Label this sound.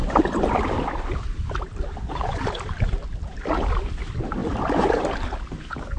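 wind noise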